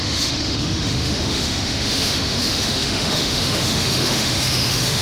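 Norfolk Southern diesel freight locomotives passing close by, their engines running loud and steady with a low drone.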